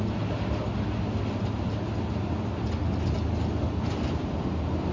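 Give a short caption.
Inside an Isuzu KL-LV280N1 city bus under way: steady engine drone and road noise.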